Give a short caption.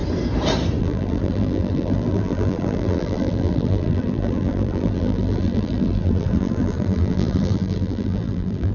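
Freight cars of a long CSX train rolling past, a steady low rumble with wheel clatter on the rails.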